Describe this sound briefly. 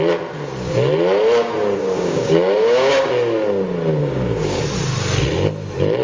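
BMW Z4 engine revved through an aftermarket performance exhaust.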